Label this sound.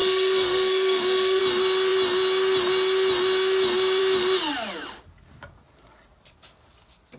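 power drill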